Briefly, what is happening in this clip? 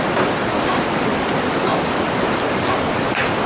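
Small pet nail clipper snipping a puppy's claws.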